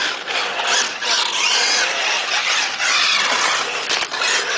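Electric RC truck's motor and gears whining as it drives, the whine rising and falling in pitch with the throttle. A few sharp clicks about four seconds in.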